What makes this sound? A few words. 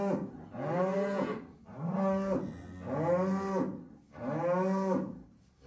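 cattle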